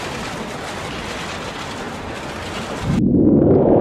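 A steady hiss of noise for about three seconds. Then a louder, muffled, bass-heavy sound cuts in sharply with no treble, as from an old recording.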